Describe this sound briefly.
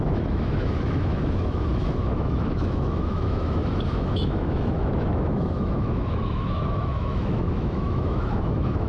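Steady road noise from riding a TVS Jupiter scooter: air rushing over the microphone, with the scooter's engine and tyres running underneath and traffic around, holding an even level throughout.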